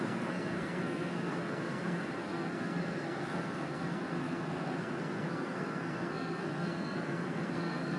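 Toronto Rocket subway train heard from inside the car, running through a station: a steady rumble with a low hum. A thin high whine comes in about six seconds in.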